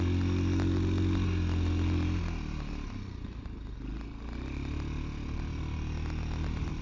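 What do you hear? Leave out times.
Dirt bike engine heard while riding.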